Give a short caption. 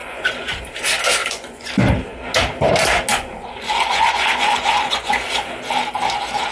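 Plastic pouring cups and a spoon handled on a tabletop.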